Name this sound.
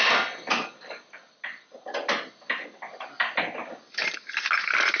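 impact driver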